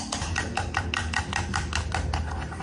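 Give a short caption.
Chopsticks beating egg in a ceramic bowl.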